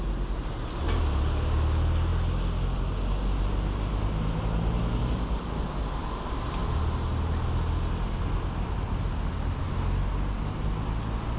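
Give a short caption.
Road traffic with a steady low rumble.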